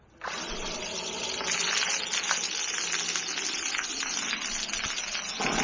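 Submersible utility pump switching on about half a second in and running, emptying a 5-gallon bucket. Its discharge hose sprays water high into the air, a loud steady rushing hiss over a low motor hum.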